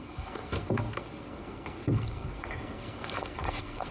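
Two dull thumps about a second apart, with scattered light knocks and clicks: people moving about at a table, handling papers and furniture.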